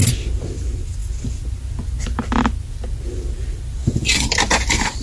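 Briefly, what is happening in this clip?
Hands handling small objects.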